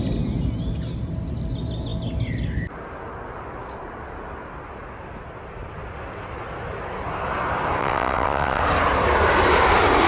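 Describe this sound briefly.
An airplane passing overhead.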